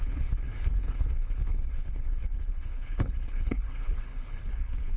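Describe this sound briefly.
Wind buffeting a helmet-mounted microphone as a mountain bike descends a dirt singletrack, with scattered clicks and knocks from the bike jolting over the trail.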